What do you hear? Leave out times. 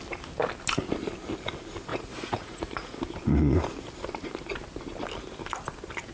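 A person biting and chewing a slice of pizza with a crisp crust: irregular crunchy bites and chewing.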